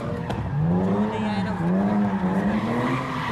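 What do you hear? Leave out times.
A drift car's engine revving hard.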